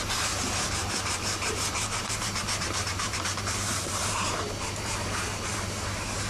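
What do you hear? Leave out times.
A drawing pencil scratching on paper in many quick, repeated strokes, over a steady low hum.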